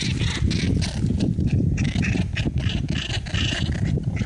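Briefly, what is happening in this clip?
Slowed-down sound of American red squirrels fighting and scrabbling, turned deep and drawn out: a low rumble under a rapid, dense stream of clicks and scratchy scuffles.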